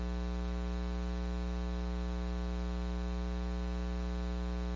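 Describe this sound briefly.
Loud, steady electrical mains hum with a buzzy edge and a faint hiss, unchanging throughout; no voice is heard above it.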